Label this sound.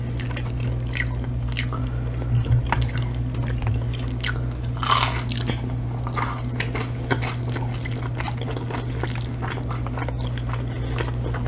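chewing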